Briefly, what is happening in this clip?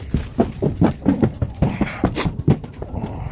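Footsteps of someone walking.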